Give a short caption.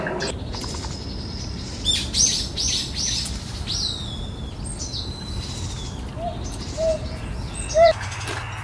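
Wild birds calling.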